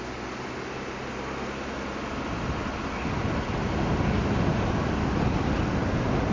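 Car driving: a steady low engine hum with road noise, turning into a louder, rougher rumble about two and a half seconds in.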